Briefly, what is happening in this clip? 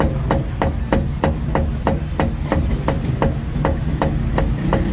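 A meat cleaver chopping roast meat on a wooden block.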